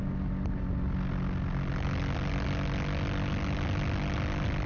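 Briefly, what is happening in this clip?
2020 Honda Africa Twin Adventure Sports' 1084 cc parallel-twin engine running hard under acceleration at highway speed, with wind rushing over the microphone.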